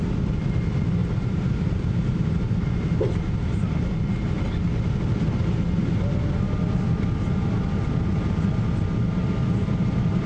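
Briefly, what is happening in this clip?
Cabin noise inside a Boeing 777-200ER on its takeoff run and climb: a loud, steady deep rumble of engines and rushing air, with faint steady whining engine tones above it.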